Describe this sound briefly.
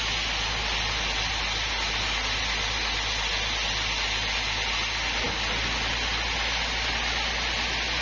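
Sawmill band saw cutting lengthwise through a mahogany log: a steady hiss of the blade in the wood over the constant hum of the mill's motor.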